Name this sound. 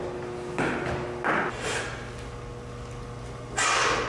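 box jump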